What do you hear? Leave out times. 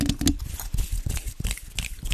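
Fingertips and long nails brushing and scratching directly on a USB microphone's body, heard very close with a dense low rumble.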